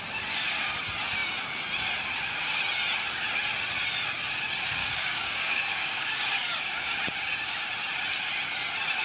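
A large flock of cockatoos calling in the treetops at dusk, many birds at once making a loud, continuous din.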